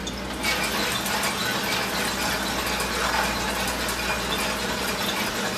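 Water-powered 1967 Kenner Jet Action Easy Wash toy dishwasher running with its lid off. About a second in, faucet water rushes on and sprays steadily inside it, driving the dish rack round.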